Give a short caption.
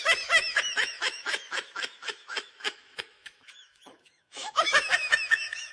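High-pitched giggling laughter in quick repeated 'ha' pulses.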